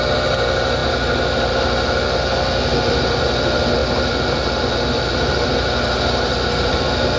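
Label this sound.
milling machine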